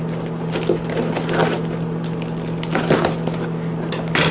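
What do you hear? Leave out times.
Scissors cutting slits through Reflectix foil-bubble insulation and foil tape: a handful of crisp snips and foil crinkles.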